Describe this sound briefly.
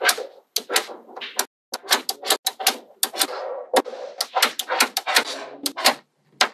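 Small magnetic balls snapping together with many sharp, irregular clicks, some in quick runs. Between the snaps there is a softer rattle of balls shifting against each other.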